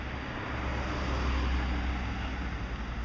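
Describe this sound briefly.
A car driving past close by.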